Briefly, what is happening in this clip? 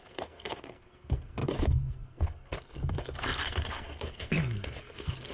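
Cardboard hobby boxes and foil trading-card packs being handled and opened: tearing and crinkling mixed with sharp knocks on the table.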